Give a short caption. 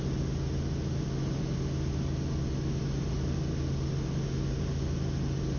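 Helicopter in flight: the loud, steady drone of its rotors and engine, with a constant low hum that does not change.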